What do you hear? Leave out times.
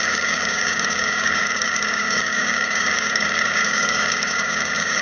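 Motorcycle engine running steadily.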